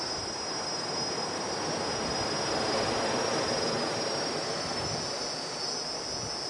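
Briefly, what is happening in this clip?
Steady outdoor ambience of surf and sea breeze, swelling and easing slowly, under a continuous high-pitched insect drone.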